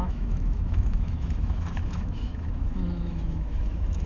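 Low, steady rumble of a taxi driving, heard from inside the cabin. A few light clicks come about two seconds in, and a short voice about a second later.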